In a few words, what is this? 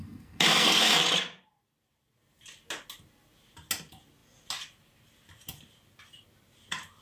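blender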